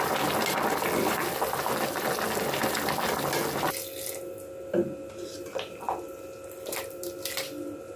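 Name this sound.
stew pot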